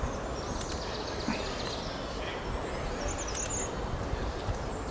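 Steady outdoor background noise by a stream, with a short run of faint, high bird chirps about three seconds in.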